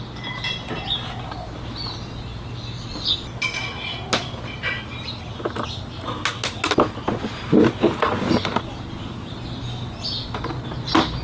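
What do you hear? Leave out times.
Scattered clicks and knocks of a screwdriver and hard plastic parts as a Givi motorcycle top case is taken apart.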